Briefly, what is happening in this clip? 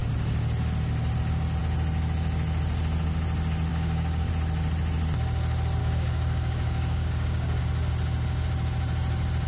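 Inboard diesel engine of an abra water taxi running steadily under way, a constant low drone heard from on board.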